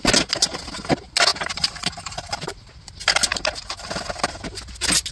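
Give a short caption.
Irregular metal clicks, taps and light scrapes of bolts and hand tools as the oil pan goes onto a GM 4L80E automatic transmission.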